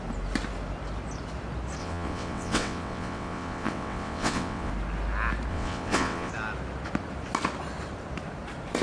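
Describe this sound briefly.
Tennis rally.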